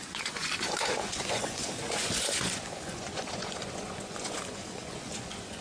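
Handling at a pot of soup: a soy sauce bottle and a plastic container clicking and knocking a few times, the loudest nearly two and a half seconds in, over a steady soft hiss.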